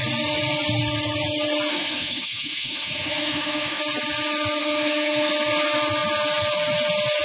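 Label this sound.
CNC router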